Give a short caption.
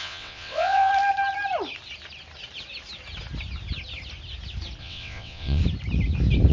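A flock of young chickens peeping and clucking as they peck at feed, with many short high chirps throughout.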